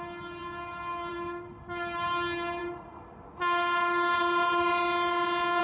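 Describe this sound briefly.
Indian Railways electric locomotive's horn sounding as it approaches at speed.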